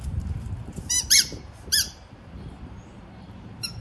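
Rubber squeaky dog toy being squeezed by hand, giving a few short high squeaks: two close together about a second in, another at two seconds and a faint one near the end.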